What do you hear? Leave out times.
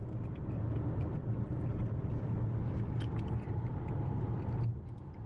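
Steady low road and engine rumble inside a moving Dodge Charger's cabin, with scattered short crackles from a sandwich's paper wrapper being handled.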